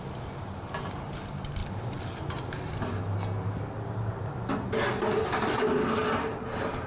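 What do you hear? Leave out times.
Steel tongs clinking and scraping against the cast iron grate of an Otto Wilde O.F.B. grill as ribeye steaks are flipped.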